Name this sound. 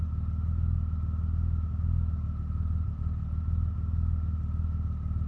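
car engine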